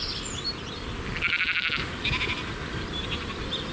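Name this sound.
birds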